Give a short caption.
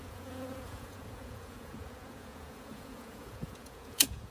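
Honeybees buzzing steadily.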